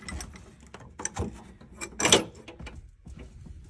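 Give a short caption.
Irregular metallic clicks and knocks as the retaining pin is pulled from a combi boiler's expansion vessel copper pipe connection and the pipe is wiggled free.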